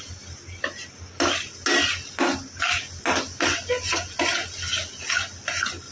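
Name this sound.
spatula stirring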